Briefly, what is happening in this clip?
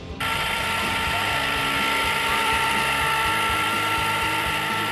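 Rival electric ice cream freezer running: its motor and gears give a loud steady whine with a ratcheting grind.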